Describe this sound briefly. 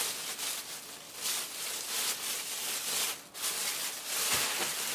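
Thin plastic shopping bag crinkling and rustling as hands work at its tied handles, a continuous crackly rustle with a few sharper crinkles.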